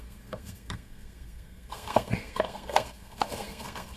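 Hard plastic clicks, knocks and rubbing as a GoPro in its cage is handled and fitted onto a helmet mount. A couple of single clicks come first, then a busier run of clicks and scraping about two seconds in.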